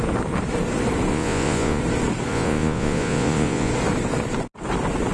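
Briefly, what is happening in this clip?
A motor running steadily under heavy wind buffeting on the microphone.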